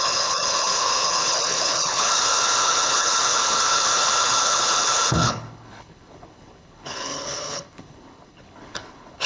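Makita cordless drill boring a hole with a long thin bit into the car's side sill, running with a steady whine that steps up in pitch about one and a half seconds in. Just past halfway it cuts off with a sharp knock and its pitch falls away; after that come a few short bursts of the drill.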